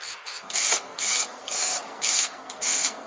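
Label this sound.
spray can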